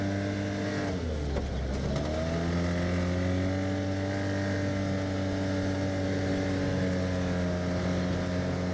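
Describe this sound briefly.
Arctic Cat side-by-side's engine running under way, its pitch repeatedly dropping as the throttle is let off and climbing again as it is opened, several times over.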